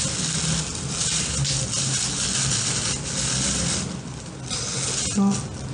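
Plastic-gloved hand rubbing wet hair bleach through the hair, a soft crackling rustle that dies away about four seconds in.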